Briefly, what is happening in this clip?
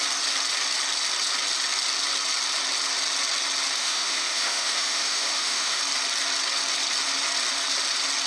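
Metal lathe in back gear turning a welded-up steel tractor PTO gear part, the tool taking a steady cut under coolant. It gives an even, unchanging machining noise with several held tones through it.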